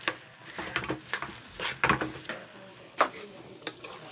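Metal spoon knocking and scraping against a metal pan while stirring sticky rice for biko, in irregular clatters. The loudest knocks come a little past the middle.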